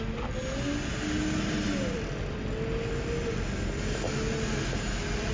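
Diesel engine of a wheel loader with lifting forks running under load as it raises and carries a car, a low rumble with a whine that wavers up and down in pitch.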